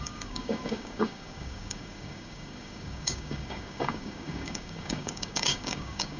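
Cast-metal pieces of a Hanayama Cast Padlock puzzle clicking and tapping against each other as they are turned and shifted by hand: scattered light clicks, the sharpest about five and a half seconds in.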